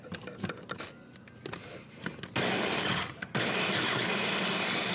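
Ninja electric food chopper pulsing on raw shrimp and egg, chopping them to a paste. A few light clicks and knocks come as the motor head is fitted. About two and a half seconds in the motor whirs loudly in a short pulse, stops for a moment, then runs again in a longer pulse.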